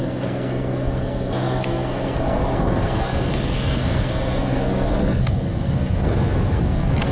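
A steady low motor hum, with a few sharp clicks and knocks over it.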